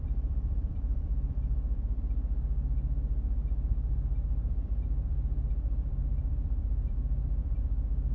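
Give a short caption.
MAN TGX 470 truck's straight-six diesel engine heard from inside the cab: a steady low idle.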